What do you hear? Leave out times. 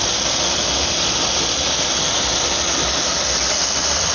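Ninja food-processor motor running steadily, its blades spinning through a thick, raw green salsa of tomatillos, jalapeños and avocado.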